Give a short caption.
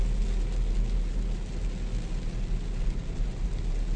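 A car driving in heavy rain, heard from inside the cabin: a steady deep rumble of engine and tyres on the wet road, with rain hissing on the roof and windshield.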